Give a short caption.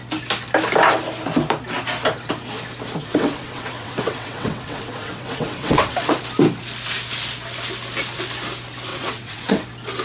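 Hard plastic juicer parts knocking and clattering as they are handled and set down on a table.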